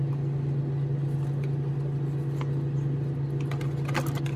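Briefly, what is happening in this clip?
Scattered light clicks and taps as a detachable tablet keyboard cover and its cardboard box tray are handled.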